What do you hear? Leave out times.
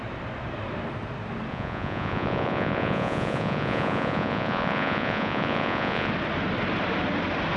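Jet airliner engines passing close.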